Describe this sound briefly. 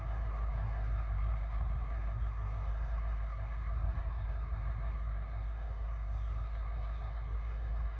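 Farm tractor's engine running steadily under load as it pulls a corn seed planter across the field, with a steady whine over the engine note. The sound grows gradually fainter as the tractor moves away.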